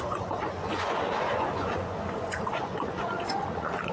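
Close-up chewing and crunching of crisp raw lettuce, a scatter of short crunchy clicks with a brief hiss of noise about a second in and a cluster of crunches near the end as a lettuce leaf is bitten.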